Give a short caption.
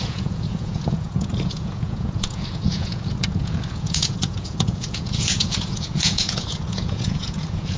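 A sterile needle packet being crinkled and torn open by gloved hands.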